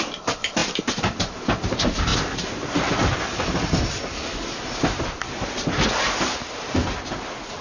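A dog growling low under close rustling of bedding and a handheld camera, with irregular clicks and scuffs. The sound cuts off abruptly near the end.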